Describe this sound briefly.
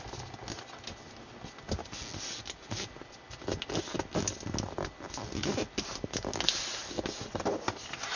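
Sheet of colored origami paper being folded and creased by hand: irregular crisp crackles and rustles.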